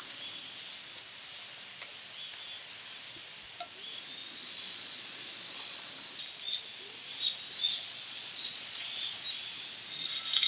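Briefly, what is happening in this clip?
Frying sizzle from a black frying pan set over a charcoal fire, a steady hiss with scattered crackles and pops.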